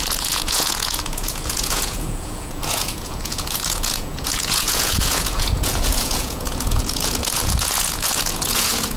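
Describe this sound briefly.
Clear plastic bags around squishy toys crinkling as they are picked up and shuffled in a pile, in irregular crackly rustles, some louder than others.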